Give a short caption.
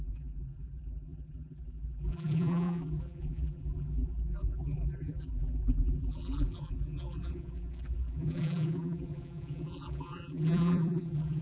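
Mercedes-Benz M113 5.0-litre V8 heard from inside the cabin, revving hard.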